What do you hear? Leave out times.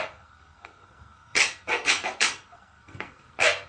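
Cooking sounds: metal pots and utensils clinking and knocking.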